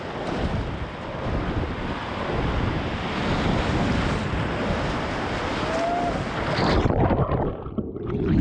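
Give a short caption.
Whitewater rapids rushing and splashing around a kayak, with wind buffeting the microphone.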